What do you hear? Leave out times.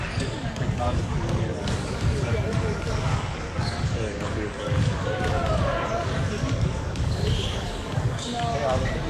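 Several basketballs bouncing on a hardwood gym floor in a large gym, short sharp strikes over a steady rumble, with indistinct chatter from spectators.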